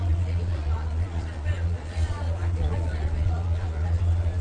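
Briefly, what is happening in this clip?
Many passengers chattering on a ferry deck over the ferry's steady low engine rumble.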